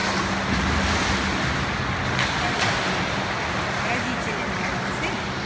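Water splashing from a swimmer's backstroke arm strokes and kicks, a steady rush of noise with a low hum underneath.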